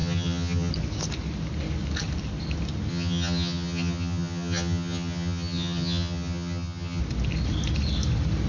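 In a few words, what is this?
kittens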